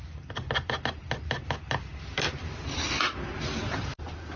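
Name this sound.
power drill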